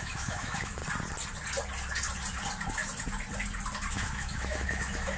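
Paper pages of a small instruction booklet being handled and turned, giving an irregular rustling and crinkling dotted with many small clicks, over a faint low hum.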